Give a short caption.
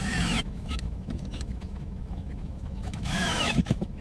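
Cordless drill driving screws into aluminium edge trim.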